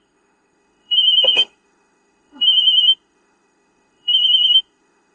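A telephone ringing: four short warbling rings about a second and a half apart, with a sharp click about one and a half seconds in.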